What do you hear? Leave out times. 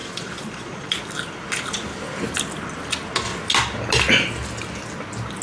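People chewing food at close range, with scattered short clicks of chopsticks and spoons against bowls and plates.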